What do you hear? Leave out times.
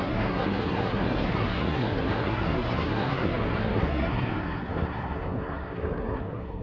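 Heavy wind rushing over the action camera's microphone on a fast mountain-bike descent, mixed with the knobby tyres rolling over the dirt and gravel trail.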